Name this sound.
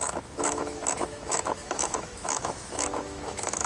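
ratchet wrench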